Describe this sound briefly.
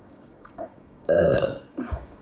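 Close-up mouth sounds of a person eating small sea snails with her fingers: scattered wet smacks, sucks and chewing clicks.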